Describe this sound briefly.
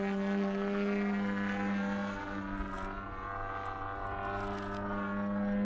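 DA 120 twin-cylinder two-stroke gas engine with tuned pipes on a 140-inch Extreme Flight Bushmaster RC plane in flight.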